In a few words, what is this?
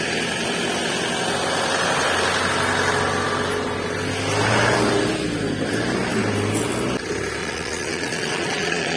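engine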